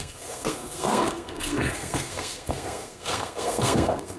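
Large cardboard box being handled and opened: scattered rubs, scrapes and light knocks on the cardboard.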